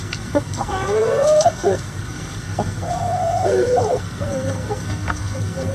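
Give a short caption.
Backyard chickens calling.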